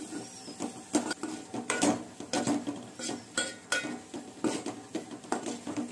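Steel spoon stirring and scraping a thick tomato and spice masala around a stainless steel pot, clinking against the metal again and again.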